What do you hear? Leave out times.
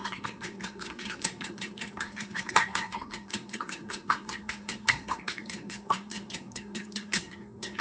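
Wire whisk beating eggs, oil and milk into a batter in a ceramic bowl.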